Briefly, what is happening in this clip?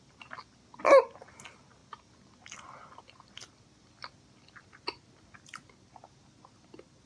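A person chewing a mouthful of Eggo waffle with syrup, mouth closed.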